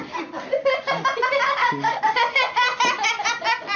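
A person laughing hard in quick, repeated bursts.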